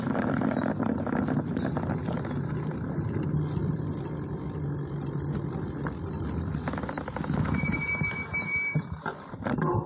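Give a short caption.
Bicycle riding along a paved cycle path: steady tyre and road noise with frequent short rattles and knocks as it goes over bumps.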